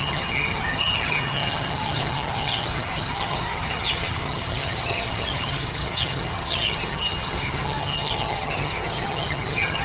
體驗廚房, 見學園區桃米里 - Bird and traffic sound
Bird calls, Traffic Sound
Zoom H2n MS+XY